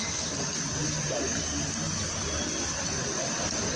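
Dining-area background noise: a steady low rumble with faint, indistinct voices and a few light clicks.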